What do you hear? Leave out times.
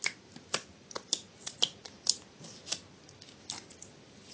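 Close-miked slime handled by fingers: a string of sharp little clicks and crackly pops.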